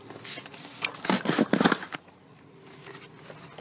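Cardboard shipping box handled and torn open, with a loud burst of crackling, scraping cardboard about a second in that lasts about a second.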